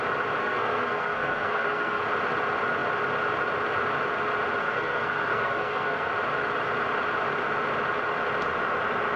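Metal lathe running steadily under power feed, its gear train giving a steady whine, while the carriage takes a light thread-cutting pass.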